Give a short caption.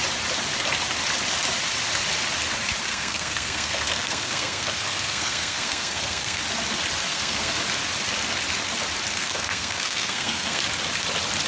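Rain mixed with small hail falling on pavement, lawn and foliage: a steady hiss dotted with scattered sharp ticks.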